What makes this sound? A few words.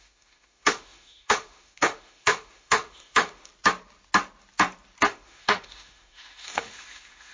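mallet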